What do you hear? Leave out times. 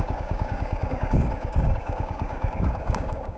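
Motorcycle engine running at low speed, easing off as the bike slows and pulls over to the kerb.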